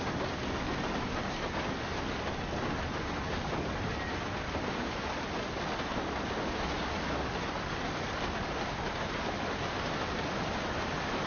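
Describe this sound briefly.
A hailstorm: rain and hail coming down hard as a dense, steady hiss.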